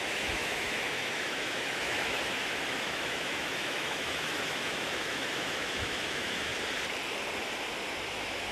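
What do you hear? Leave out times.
Steady rush and hiss of shallow seawater washing at the water's edge, an even sound with no breaks.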